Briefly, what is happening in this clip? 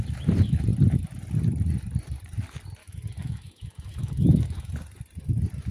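Wind rumbling on the microphone while riding a bicycle along a dirt forest trail, mixed with tyre noise from the ground.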